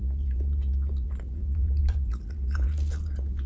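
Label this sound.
chewing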